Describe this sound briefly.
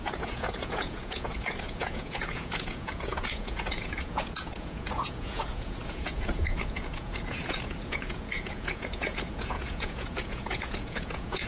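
Close-miked chewing of soft, sticky glutinous rice cake (chapssaltteok) with cream filling: a steady run of small wet mouth clicks and smacks.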